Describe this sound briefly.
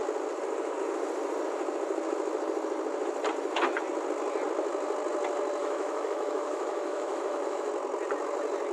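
JCB backhoe loader's diesel engine running steadily as it digs and loads soil.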